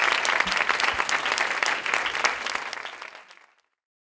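Audience applauding, many hands clapping at once; the applause fades and stops about three and a half seconds in.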